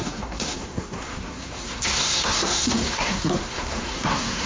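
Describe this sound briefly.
Cardboard box being opened by hand: flaps and cardboard rustling and scraping, with plastic wrapping crinkling.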